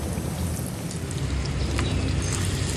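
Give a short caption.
Hot oil bubbling and crackling steadily as pork rib pieces deep-fry in a cast iron Dutch oven, with scattered small pops.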